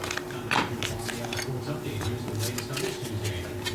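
Trading cards being handled: one sharp tap a little under a second in, as a card in a rigid plastic holder is set down, then faint shuffling and ticks as the next stack of cards is picked up, over a faint steady hum.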